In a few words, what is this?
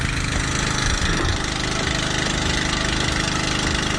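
boat engine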